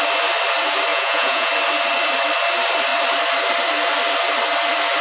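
Silverfish 28 MH/s Litecoin miner's cooling fans running: a loud, steady rush of air with a steady hum and a higher whine on top.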